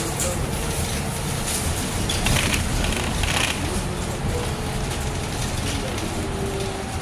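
Cabin noise of a New Flyer battery-electric bus in motion: a steady low road and tyre rumble with rattles from the interior and a faint tone coming and going.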